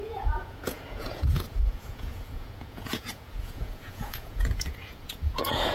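Mostly quiet, with a few faint, sharp clicks and taps of tarot cards being handled and set down on a board's ledge.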